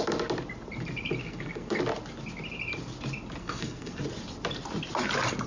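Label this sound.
drinking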